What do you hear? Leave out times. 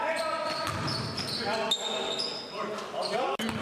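Sounds of a basketball game in a gym: a basketball bouncing on the court, with players' and onlookers' voices, echoing in the large hall.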